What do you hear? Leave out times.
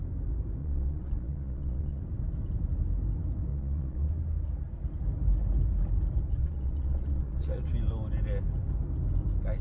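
Steady low rumble of a car's road and engine noise heard from inside the cabin while driving.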